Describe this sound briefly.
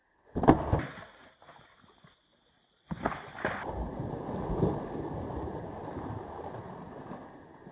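Splashing in shallow river water as a fisherman slips in after a fish-dragged pole rod.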